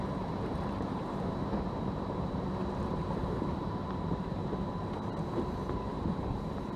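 Steady rush of wind on the microphone and water noise on the front deck of a bass boat, with a faint steady high tone underneath and a low hum that fades in and out.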